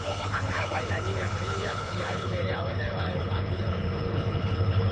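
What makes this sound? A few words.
diesel locomotive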